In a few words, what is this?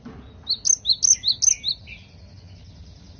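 tit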